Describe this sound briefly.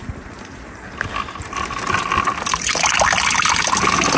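Water poured from a plastic tub onto plastic sheeting, splashing and trickling down it.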